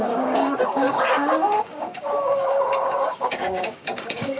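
Domestic chickens clucking, with a longer held call about halfway through.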